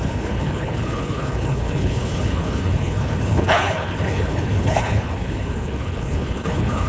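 Steady low rumble of forklift and plant machinery, with two sharp clatters about three and a half and four and a half seconds in: pallets knocking as the forklift handles them.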